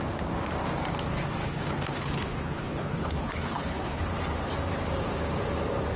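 Outdoor city ambience: a steady low rumble of distant traffic, with scattered light ticks and taps and one sharper click about three and a half seconds in.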